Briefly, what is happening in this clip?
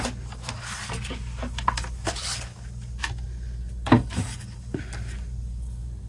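Sheets of patterned paper rustling and sliding as they are handled and lined up on a plastic paper trimmer, with a few sharp taps and knocks as the trimmer and paper are set in place.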